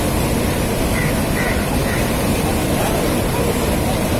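Water pouring through the open spillway gates of a large dam and crashing into the pool below: a steady, even rush.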